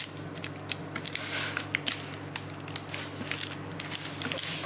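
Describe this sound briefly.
A cardboard shipping box and its packing tape being torn open and handled: irregular crackling, rustling and tearing of cardboard and tape, over a steady low hum.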